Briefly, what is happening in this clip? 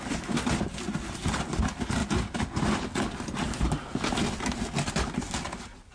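A cardboard box being cut along one side and handled: rasping cuts, scraping and rustling with many short clicks.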